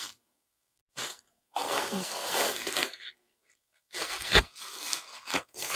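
White plastic drawstring trash bag rustling and crinkling in irregular short bursts as clothes are stuffed into it and it is drawn closed by its drawstrings, with one soft thump about four and a half seconds in.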